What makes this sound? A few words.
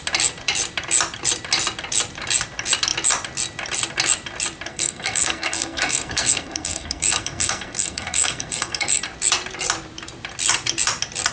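ratchet wrench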